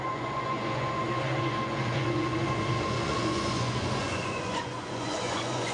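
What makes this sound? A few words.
freight train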